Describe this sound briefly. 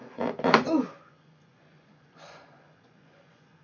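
Heavy wooden serving board loaded with giant sushi set down and shifted on a table.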